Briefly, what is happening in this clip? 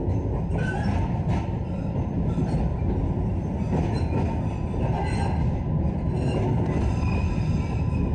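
MBTA Green Line light-rail train running, heard from inside the car.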